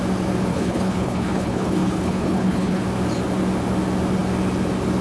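A steady low machine hum with an even hiss over it, unchanging throughout.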